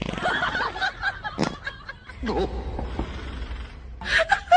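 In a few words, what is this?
burp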